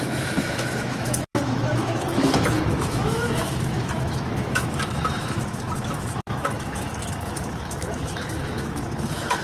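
Wet snow and sleet falling outdoors: a steady hiss with scattered light ticks of drops and pellets striking surfaces, and faint, indistinct voices in the background. The sound cuts out briefly twice.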